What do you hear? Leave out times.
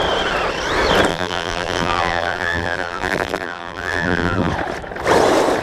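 Team Associated RC10B4.2 electric buggy driving on tarmac.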